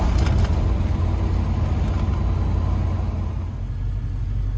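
A 1955 Chevrolet on the move, heard from inside the cabin: a steady low drone of engine and road noise that eases slightly a little under four seconds in.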